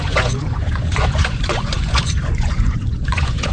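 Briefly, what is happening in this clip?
Seawater slapping and splashing irregularly against a small outrigger boat's hull and float, over a steady low rumble.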